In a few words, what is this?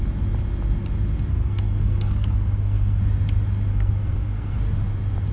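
screwdriver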